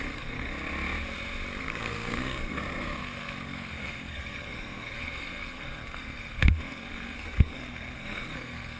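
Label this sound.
motorcycle engine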